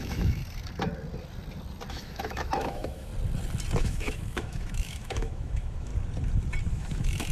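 Cyclocross bike ridden over a sandy, bumpy track: a steady low rumble of tyres and riding noise, with several sharp clicks and rattles from the chain and frame over the bumps.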